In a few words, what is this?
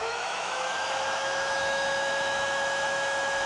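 router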